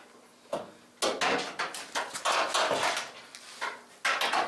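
Irregular scrapes, knocks and rattles as a Fox-body Mustang's front bumper and its fasteners are worked into place, with the loudest bursts about one and two seconds in and another near the end.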